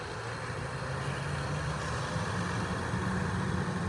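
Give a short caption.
Scania R560 V8 diesel truck pulling away and accelerating, its engine note rising and falling as it gathers speed.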